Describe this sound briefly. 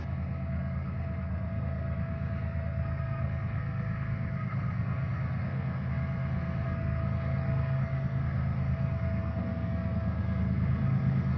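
Freight train of tank cars rolling past, wheels clicking over the rail joints.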